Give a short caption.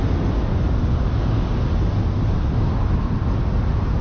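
Steady wind noise on the microphone mixed with the tyre and road noise of a car driving at an even speed.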